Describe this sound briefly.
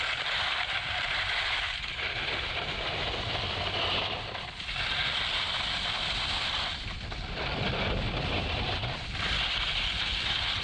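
RVL8 Blunt XL skiboards carving on groomed snow.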